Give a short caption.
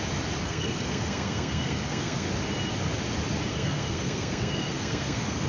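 Spice paste sizzling steadily as it fries in a pan over a cooking fire.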